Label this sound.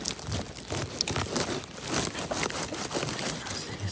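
leaf litter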